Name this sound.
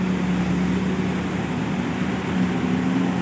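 bus engine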